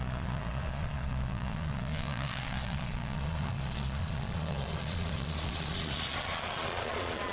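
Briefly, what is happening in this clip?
Boeing 737-400's CFM56-3 turbofan engines at takeoff power as the airliner takes off and passes.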